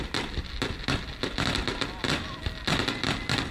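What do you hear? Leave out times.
Aerial fireworks display.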